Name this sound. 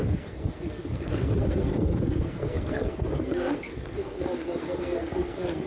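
wind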